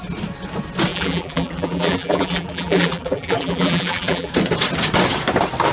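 Boxes and bottles of merchandise being swept off pharmacy shelves and clattering onto a hard store floor: a rapid, irregular run of sharp knocks and clatters, several a second.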